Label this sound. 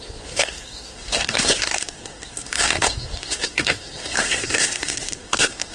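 footsteps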